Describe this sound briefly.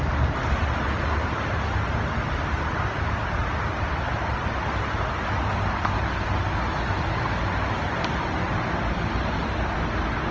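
Steady city traffic rumble, an even outdoor hum of distant road noise.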